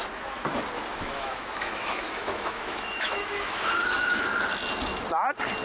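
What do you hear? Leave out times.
Long-handled wash brush scrubbing soapy truck bodywork: a steady scrubbing hiss.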